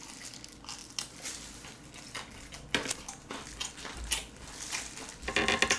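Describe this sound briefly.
Close-up eating sounds of soy-sauce-marinated raw shrimp: wet chewing, sucking and smacking, with the rustle of plastic gloves peeling the shells and scattered sharp clicks and clinks against the dish.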